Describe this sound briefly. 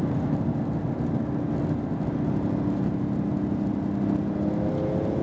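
Porsche 911 Turbo S twin-turbo flat-six, heard from inside the cabin, pulling hard out of a corner.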